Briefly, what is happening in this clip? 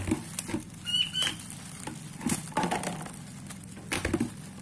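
Irregular small clicks and crackles as fingers pull apart a grasshopper, twisting off its head and legs to clean it.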